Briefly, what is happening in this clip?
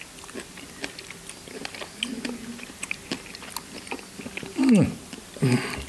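Two men eating cake with spoons: a scatter of small clicks of metal spoons against the dessert cups and quiet chewing.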